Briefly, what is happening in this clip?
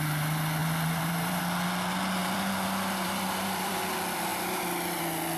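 Kenworth semi tractor's turbo diesel engine running flat out under the load of a pulling sled, its pitch sagging slowly lower as the load builds.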